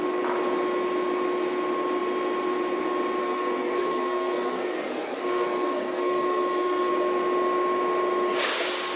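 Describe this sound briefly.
Drilling rig floor machinery running steadily during slow drilling.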